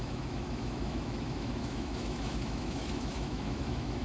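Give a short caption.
PAZ 320414 minibus engine idling while the bus stands still, heard from inside the passenger cabin as a steady low drone.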